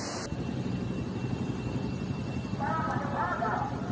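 A steady rush of floodwater and rain running across a street, recorded on a phone. A person's voice is heard briefly near the end.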